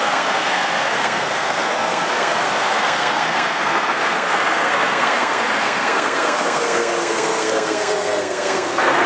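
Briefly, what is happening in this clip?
Street traffic noise as cars and a trolleybus pass close by on a wet road.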